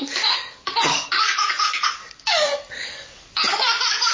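A baby laughing in repeated bursts of quick pulses, with a short falling squeal about halfway through.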